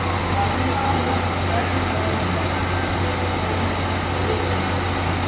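Steady low mechanical hum with a constant rumble beneath it, unchanging in level.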